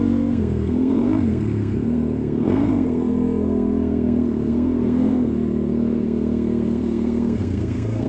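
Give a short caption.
Off-road vehicle's engine revving up and easing off again and again as it rides a bumpy dirt trail, with a few brief knocks over the rough ground.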